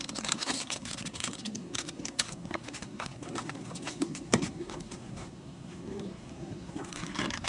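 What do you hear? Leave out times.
Small scissors snipping through brown paper, a series of short cuts along with the rustle and crackle of the paper being handled and folded.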